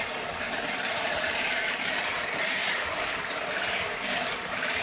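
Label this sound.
stick blender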